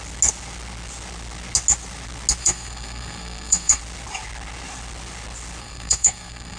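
Computer mouse clicking: one click, then four quick double-clicks spread over several seconds, trying to zoom in on an on-screen map, against near silence.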